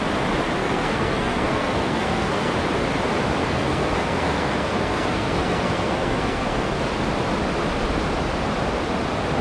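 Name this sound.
river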